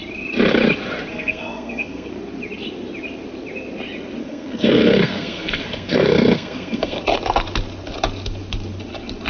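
Horse snorting in three short blasts, about half a second in and twice more around the middle, with birds chirping early on. Hooves clop on stony ground toward the end.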